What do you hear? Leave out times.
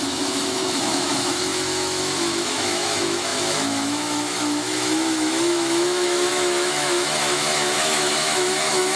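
Super stock 4x4 pulling truck's engine revving up and running flat out under load as it drags the sled.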